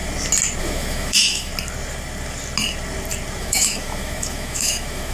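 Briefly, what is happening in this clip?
Metal spoon clinking and scraping against a ceramic plate while stirring fried rice: faint, irregular light clicks.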